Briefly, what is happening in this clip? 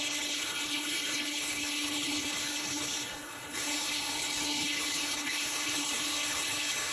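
CNC router spindle running at a steady high-pitched whine while the bit cuts wood.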